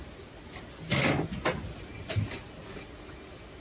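A short bump about a second in, then two fainter knocks, against the low hush of a quiet room.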